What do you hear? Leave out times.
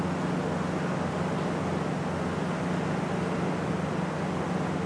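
Steady background noise with a low hum, unchanging throughout.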